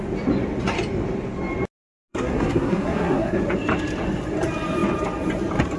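Steady mechanical rumble of a long station escalator running, heard amid echoing station hall noise. The sound drops out completely for about half a second roughly one and a half seconds in, then comes back as busier hall noise.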